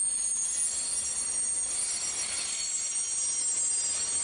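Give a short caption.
Electric locomotive 362.001 (ES499.1001) approaching and passing along the platform track.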